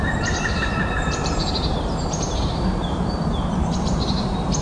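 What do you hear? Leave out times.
Birds chirping and singing in short, repeated trilled phrases over a steady low outdoor rumble.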